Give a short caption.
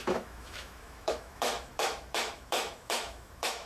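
A gauge in a 1973–87 Chevy truck instrument cluster being tapped to push its prongs fully home into the circuit board: a couple of light taps.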